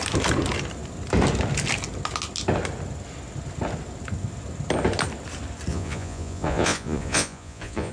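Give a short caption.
Sharp clicks and knocks.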